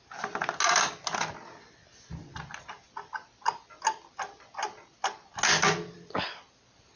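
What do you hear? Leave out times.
Plastic clicking and clacking from a Crocodile Dentist toy handled by hand, its teeth pressed down and its jaw worked. Quick runs of small clicks, with about half a dozen louder clacks spread through.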